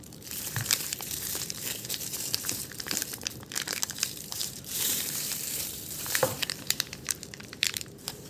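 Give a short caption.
Tissue paper and clear plastic wrapping crinkling and rustling as they are handled and pulled off a belt.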